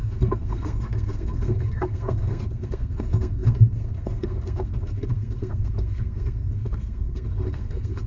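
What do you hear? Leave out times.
Newborn puppies suckling at their mother, making many small smacking clicks, with a few louder knocks, over a steady low rumble.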